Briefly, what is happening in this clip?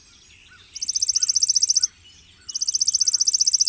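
Chipping sparrow: a few single high chip notes.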